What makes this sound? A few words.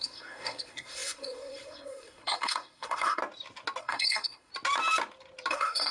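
metal hand tool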